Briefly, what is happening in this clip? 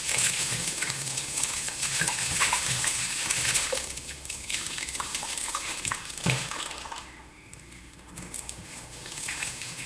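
Kitchen tap running into a metal pot in a stainless steel sink while rice is washed in it by hand.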